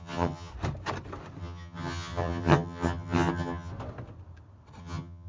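Scraping, rubbing and knocking of a stiff, worn liner being pulled up off the floor of a VW Beetle's front trunk. The sounds come in a flurry over the first four seconds, loudest in the second half of it, then die down to a single small knock near the end.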